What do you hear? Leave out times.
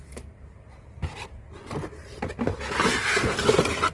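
Cardboard box and paper packaging being handled: rustling, scraping and sliding in irregular bursts.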